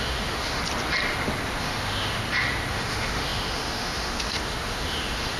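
Steady outdoor background hiss with a few light taps and rustles from a fabric magnetic window shade being handled and pressed against a motorhome's window frame, plus a few faint, brief chirps.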